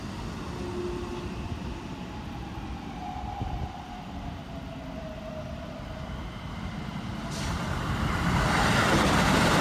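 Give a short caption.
Keikyu electric trains running past on the tracks, with steady wheel-on-rail noise.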